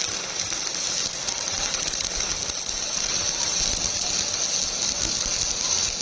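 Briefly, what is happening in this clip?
Electric arc welding.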